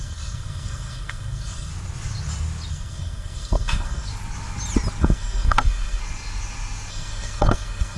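Rats moving about in wood-shavings bedding, with scattered knocks and bumps against the cage, over a low steady hum. The loudest is a double thump about seven and a half seconds in.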